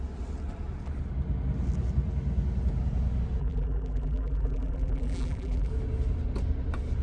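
Daihatsu Hijet's small three-cylinder engine idling steadily, heard from inside the cab, with a few light clicks from the dashboard controls and the 4WD lever.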